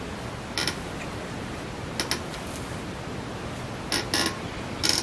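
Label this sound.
hair handling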